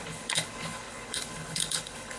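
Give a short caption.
A person chewing and crunching fried food eaten by hand, with irregular sharp crunches and mouth clicks over faint room noise.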